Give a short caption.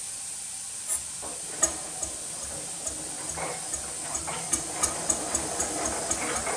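A quarter-scale replica of a Fowler 16 hp single-cylinder ploughing engine running on compressed air instead of steam. A steady hiss of air.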